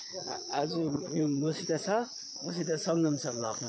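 A steady high-pitched insect drone, like crickets or cicadas, runs without a break under men's voices talking.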